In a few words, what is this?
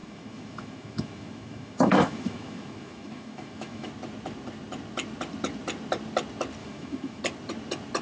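computer mouse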